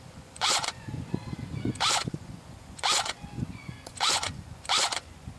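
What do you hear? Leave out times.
ICS-92 (Galil) airsoft electric gun firing single shots on semi-auto.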